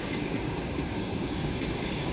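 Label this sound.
passenger train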